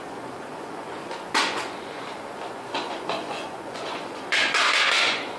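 A plastic double CD jewel case being handled. It gives one sharp click, a few light ticks, then a quick run of four loud plastic clacks as the cover booklet is worked out of the case.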